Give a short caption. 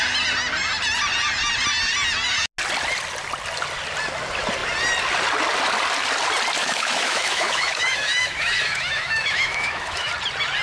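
A large flock of shorebirds calling, a dense chatter of many short overlapping calls.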